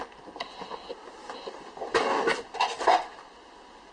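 Handling of a carp rig and its lead weight as it is picked up off a plastic bucket lid: a few faint clicks, then brief scraping and knocking about two seconds in and again near three seconds, the last the loudest.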